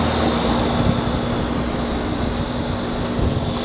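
Steady machine noise: an even rushing hiss with a constant low hum underneath.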